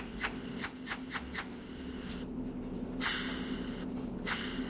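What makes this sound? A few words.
cold welding machine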